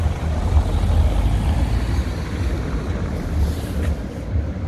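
A car driving past over cobblestones, heard under a fluctuating low rumble of wind buffeting the microphone.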